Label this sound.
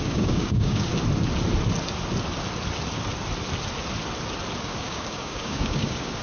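thunderstorm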